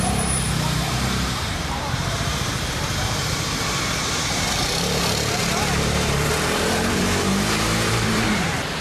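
City street ambience: a motor vehicle engine running close by, with faint background voices. The engine grows louder in the second half and drops away just before the end.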